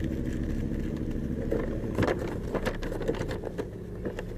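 Car engine idling as a steady low hum, with scattered clicks and a sharper knock about two seconds in.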